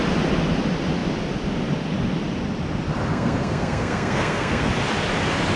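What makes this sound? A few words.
ocean surf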